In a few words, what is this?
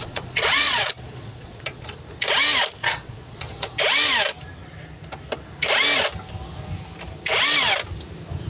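impact driver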